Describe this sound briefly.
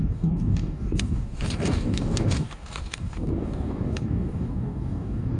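Wind buffeting the microphone, a low rumble that swells and fades, with scattered knocks and clicks from handling a caught channel catfish with fish grippers in the boat.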